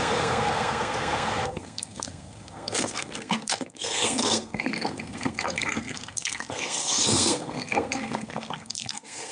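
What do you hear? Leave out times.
Close-miked eating of chewy Chinese flat glass noodles in spicy tteokbokki sauce.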